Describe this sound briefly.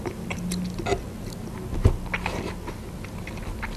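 Close-up chewing of a mouthful of food with the mouth closed: a run of small wet mouth clicks and smacks.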